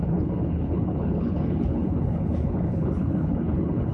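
Steady jet-engine and airflow noise heard inside an airliner's cabin in flight, a constant low rumble without change.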